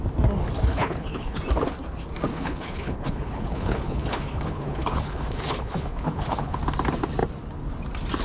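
Rustling and crunching of movement through leafy undergrowth and scattered litter, with many irregular sharp clicks and snaps throughout.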